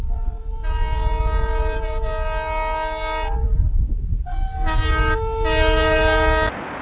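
Diesel locomotive's multi-note air horn blowing over the heavy low rumble of the engine: a long blast, a short one, then another long one that cuts off suddenly about six and a half seconds in.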